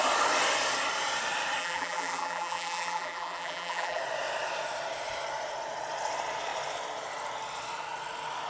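Giant-scale turbine-powered RC model AH-64 Apache helicopter in flight: the turbine's whine and rotor noise run steadily, loudest as it passes close at the start and somewhat quieter from about a second in as it flies off.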